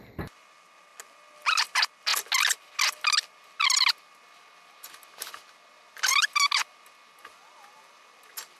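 Hands handling a servo wire and a small flight-controller circuit board close to the microphone: several short, loud scraping and rustling bursts, with a faint steady high hum underneath.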